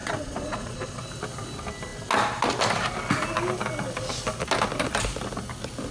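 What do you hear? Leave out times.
Irregular sharp clacks and rattles of a ball knocking around the clear plastic track of a Petstages Invironment Nature Track cat toy as a kitten bats at it, coming in scattered clusters.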